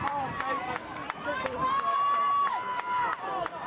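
Spectators yelling encouragement at runners passing on the track, one voice holding a long high shout about halfway through, with sharp claps scattered among the shouts.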